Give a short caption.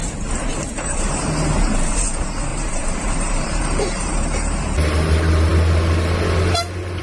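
Bus engine running and road noise heard from inside the bus as it climbs a hill road.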